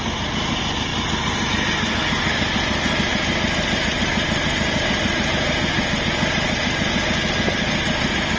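Engine of a trailer-mounted horizontal mobile sawmill running steadily at idle.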